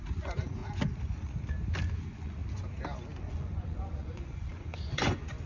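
Bottled drinks and packs being set down in an SUV's cargo area: a few scattered knocks and clinks, the loudest near the end, over a steady low rumble.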